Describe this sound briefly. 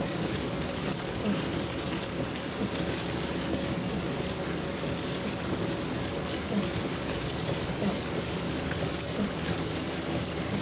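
Heavy rain hitting a moving car's windshield and body, mixed with steady engine and wet-road tyre noise, heard from inside the cabin. The noise is constant hiss throughout.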